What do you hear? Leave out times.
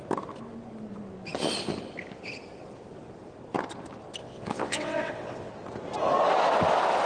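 Tennis rally: a run of sharp racquet-on-ball strikes, a few with short voices alongside.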